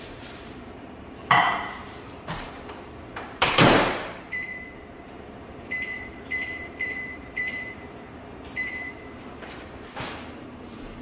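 GE over-the-range microwave: a knock, then the door shut with a loud clunk, followed by six short, high keypad beeps as buttons are pressed.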